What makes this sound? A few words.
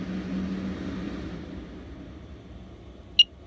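fan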